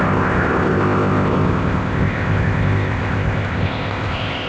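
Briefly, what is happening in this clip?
Steady low outdoor rumble with no clear single source.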